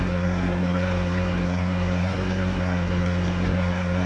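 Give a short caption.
Car engine idling steadily and loud, close by, with no revving.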